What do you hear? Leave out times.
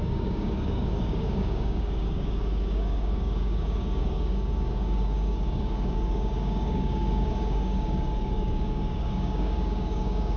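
Agusta AW119's single Pratt & Whitney PT6B-37A turboshaft and main rotor running, heard inside the cockpit as a steady low rumble, with faint whines slowly falling in pitch as the engine is throttled back from flight idle toward ground idle and rotor speed drops.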